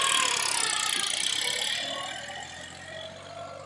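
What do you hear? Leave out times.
New Holland 3032 tractor's diesel engine running as it hauls a trolley loaded with soil. It grows louder as the tractor draws near and is loudest as it passes close.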